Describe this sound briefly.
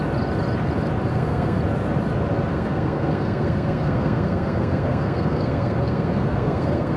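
Electric locomotive standing at rest, humming steadily. Insects chirp in quick pulsing runs, high-pitched, on and off throughout.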